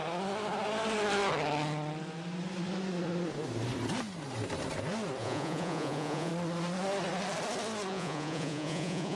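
Rally car engine at high revs, its pitch rising and falling as the driver shifts and lifts. About halfway through the pitch drops sharply and climbs again.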